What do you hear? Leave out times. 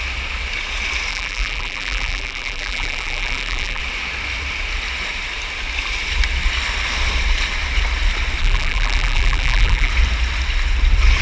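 White water rushing and churning around a sea kayak.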